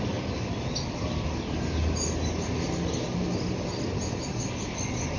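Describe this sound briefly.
Outdoor ambience: faint, scattered high bird chirps over a steady low background rumble.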